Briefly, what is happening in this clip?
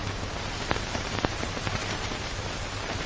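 Steady hiss and crackle in the manner of an old film soundtrack, with a faint low hum beneath and about ten scattered sharp pops.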